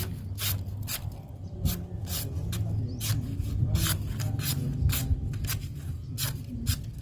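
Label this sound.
rubbing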